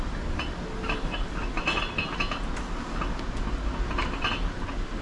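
A spoon clinking against a cooking pot while stirring: several light, separate clinks spread through the stretch.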